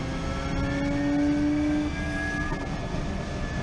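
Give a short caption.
Hydrogen fuel-cell electric race car's electric drivetrain whining, its pitch falling and rising with road speed.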